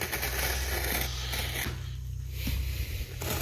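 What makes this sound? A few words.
box cutter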